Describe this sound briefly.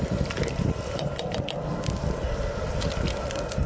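Pot of water at a rolling boil with sausages in it, bubbling over a steady low rumble, with scattered light clicks and splashes as slices of canned meat are dropped in with a wooden spoon.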